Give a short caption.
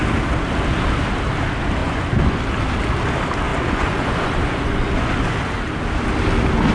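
Wind buffeting the microphone over breaking surf and rough water, with a boat's engines droning underneath.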